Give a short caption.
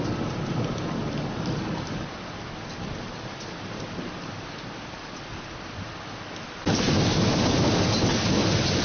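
Thunderstorm: rolling thunder fades away over falling rain.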